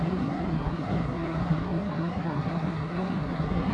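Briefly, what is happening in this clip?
Bobcat T770 compact track loader's diesel engine running steadily while the machine drives and works its bucket.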